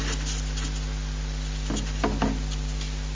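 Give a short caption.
Room tone: a steady low hum with a few faint clicks.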